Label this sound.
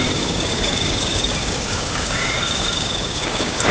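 frogs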